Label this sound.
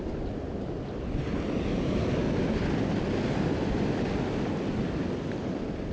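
surf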